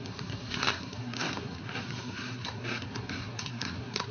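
A mouthful of Doritos tortilla chips being chewed, with many small irregular crunches, over a steady low hum.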